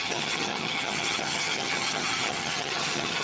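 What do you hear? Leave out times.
Steam locomotive working a train.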